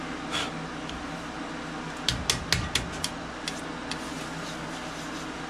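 Steady hum of shop machinery, with a quick run of sharp clicks and knocks about two seconds in as a small tool is handled at the bowl on the lathe.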